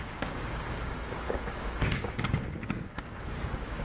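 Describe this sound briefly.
Fireworks display going off: a continuous run of bangs and crackles.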